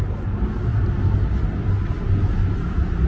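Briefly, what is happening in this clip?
Steady low rumble of city-centre background noise, the hum of distant traffic, with no single event standing out.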